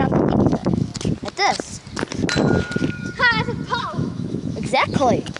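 A child's voice in short bursts of talk and vocal sounds, some of them high-pitched.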